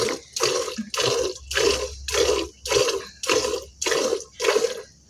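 Cow being milked by hand, with jets of milk squirting from the teats into a steel bucket that already holds milk. The spurts come in an even rhythm of about two a second, one per squeeze, each a short hiss. They stop shortly before the end.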